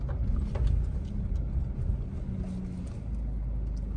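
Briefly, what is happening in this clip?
Car driving slowly over a rutted grass track, heard from inside the cabin.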